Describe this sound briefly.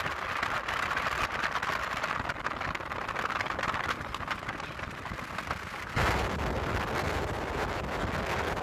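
Steady road and wind noise of a moving car, with wind rushing over the phone's microphone.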